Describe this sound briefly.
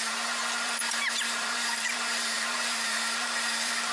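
Electric wire wheel running steadily while the rusty drum-brake shoe adjuster is scrubbed against it, with a scratchy crackle of wire on metal.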